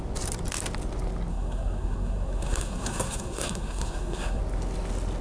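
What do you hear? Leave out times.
Tree climber's rope and metal climbing hardware being handled.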